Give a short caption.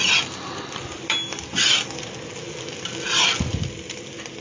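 A spatula scraping fried egg off a hot black griddle pan in several separate rasping strokes, over a faint sizzle from the pan.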